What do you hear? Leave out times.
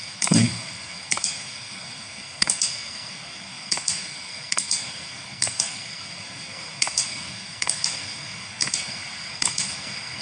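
Computer mouse button clicking.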